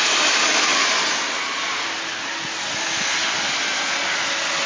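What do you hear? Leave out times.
Garbage truck engine running steadily, with a few sharp clicks.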